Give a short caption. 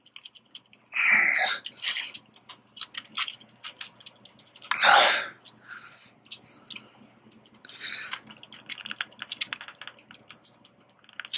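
Stuck-on rubber bumper feet being pried and peeled off the underside of a mechanical keyboard: scattered small clicks and crunching, with a few louder rasps. The adhesive is holding on hard.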